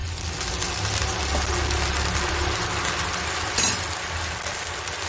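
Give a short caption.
Rava (semolina) uttapam batter sizzling on a hot oiled dosa tawa.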